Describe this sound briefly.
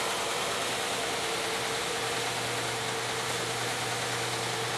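Grizzly wide-belt sander running with its conveyor feeding a maple board under a coarse 100-grit belt.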